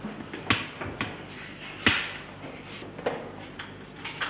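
Several sharp knocks and clunks at uneven intervals, the loudest about two seconds in, with a quick run of clicks near the end, over a steady low hum.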